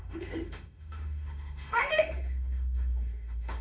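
A young dog gives a short, high-pitched whine about two seconds in, over a steady low hum.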